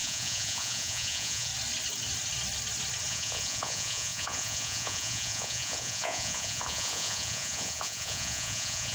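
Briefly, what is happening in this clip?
A steady, loud rushing noise like running water, with a few faint clicks from the wooden pestle and spoon working in the mortar.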